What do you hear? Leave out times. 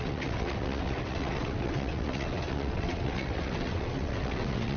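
Freight train led by an EMD SW9 switcher rolling past: boxcars and gondolas go by with a steady rumble and the clickety-clack of wheels over rail joints.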